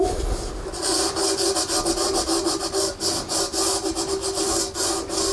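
Cloth rag rubbing a gritty salt-and-lemon-juice paste over a copper tea kettle to lift the tarnish, in quick, faint, repeated strokes that start about a second in. A faint steady hum runs underneath.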